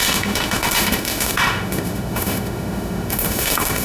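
Clumps of popcorn in a hardened candy coating handled by hand on parchment paper in a metal baking pan: crisp crackling and rustling, densest in the first second and a half, then quieter, with a few more crackles near the end.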